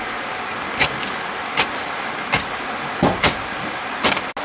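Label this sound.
hand tool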